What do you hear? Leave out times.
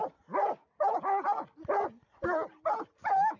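Coonhounds barking at a caged raccoon.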